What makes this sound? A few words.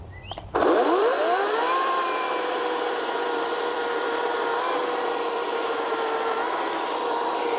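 chainsaw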